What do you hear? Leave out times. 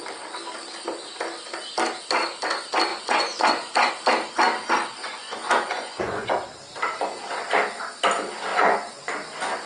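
Hammering.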